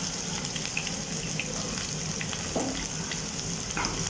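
Chopped onions sizzling in hot oil in a nonstick kadai: a steady frying hiss with small crackles. Near the end a wooden spatula begins stirring them.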